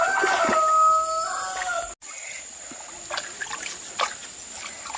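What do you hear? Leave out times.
Water splashing and sloshing in shallow muddy water as someone wades and gropes with hands and a hand net.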